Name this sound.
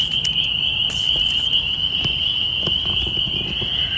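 animal chorus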